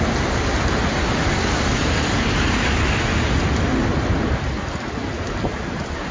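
Heavy thunderstorm rain falling steadily, with a deep rolling rumble of thunder that eases off about four and a half seconds in.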